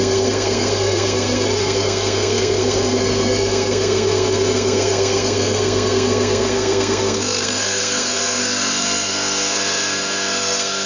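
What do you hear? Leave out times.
Electric stone saw running steadily while cutting through an agate nodule.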